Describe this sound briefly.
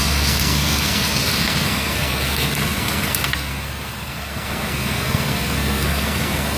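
Diesel engine of a two-axle truck loaded with logs, running steadily under load as it crawls forward on a dirt track.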